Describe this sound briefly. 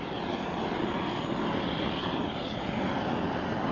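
Handheld butane torch on a gas canister.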